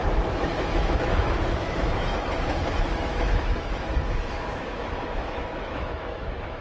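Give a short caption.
Union Pacific passenger cars rolling past on the rails.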